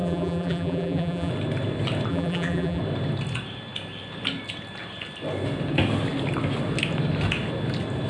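Eating by hand from a steel plate, with short clicks and smacks of chewing and of fingers mixing rice, over a steady low rushing noise that drops away for about two seconds midway and then returns.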